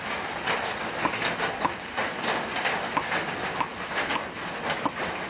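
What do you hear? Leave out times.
Birds calling over a steady outdoor hiss, with occasional sharp knocks of a cleaver striking a wooden chopping block.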